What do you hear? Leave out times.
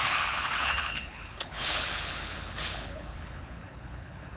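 Rubbish truck standing with its engine idling low, letting air hiss out of its air brakes.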